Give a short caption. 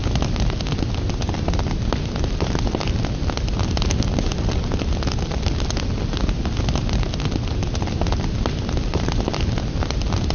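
Wood fire crackling, with sharp pops scattered irregularly over a steady low rush of the flames.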